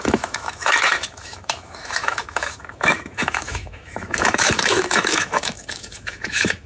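Thin plastic packaging being torn open and crinkled by hand, in a string of irregular crackles and rips.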